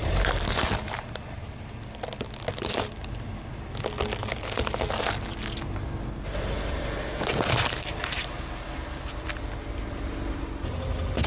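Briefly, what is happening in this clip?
A car tyre rolling over and crushing small objects, among them a cigarette packet and plastic toys: sharp cracks and crunches that come in several separate bursts with short gaps between.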